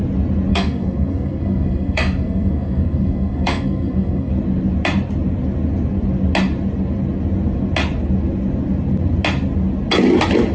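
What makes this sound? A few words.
metronome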